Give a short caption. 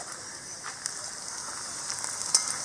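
Masala-coated cauliflower pieces deep-frying in hot oil in a kadai.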